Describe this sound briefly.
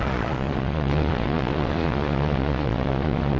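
Space Shuttle launch: a rising rush of rocket exhaust as the main engines fire on the pad.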